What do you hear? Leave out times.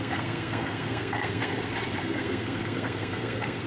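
Hands patting and flattening soft urad dal vada batter on a steel plate, with a few light taps against the metal.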